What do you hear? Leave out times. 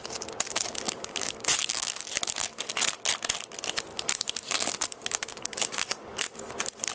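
Foil wrapper of a Pokémon trading card booster pack being torn open and crinkled close to the microphone: continuous crackling with many small sharp clicks.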